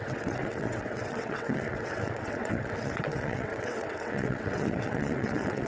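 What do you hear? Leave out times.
Bicycle riding along a street: steady rush of tyres rolling on pavement and air moving past.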